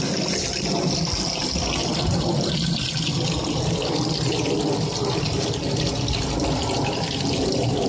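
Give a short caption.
Steady running and splashing water from a pump-fed barrel aquaponics system, water circulating through its jet and gravity drain.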